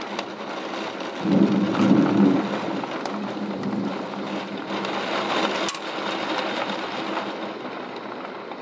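Heavy thunderstorm rain pouring steadily. A low rumble of thunder swells up about a second in, lasts about a second and a half, then eases back under the rain. A single sharp tick comes about five and a half seconds in.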